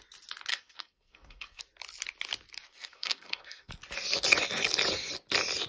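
Close-miked crunching and crackling: a dense run of small crackles that grows loudest about three and a half to five seconds in.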